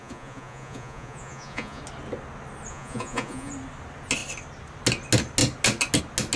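Light metal-on-metal tapping as a small 1/16-inch rivet is started into a rifle receiver to hold the bolt hold-open. A few faint clicks give way, about five seconds in, to a rapid run of sharp taps.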